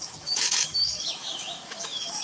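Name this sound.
elephant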